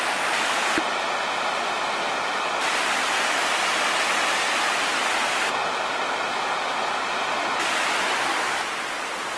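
Elephant Falls waterfall pouring down a rock face into a pool: a steady rushing hiss of falling water, a little quieter near the end.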